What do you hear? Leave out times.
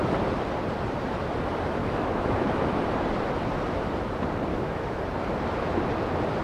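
Ocean surf: small waves washing onto a sandy beach in a steady rushing wash that rises and falls gently, with no single loud crash.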